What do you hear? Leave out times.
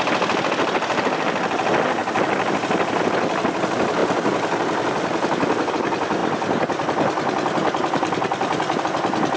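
Long-tail boat engine running steadily under way, a loud, rapid, even pulsing.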